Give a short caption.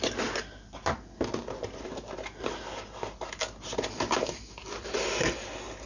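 Craft knife slitting the paper tape on a cardboard mailer box.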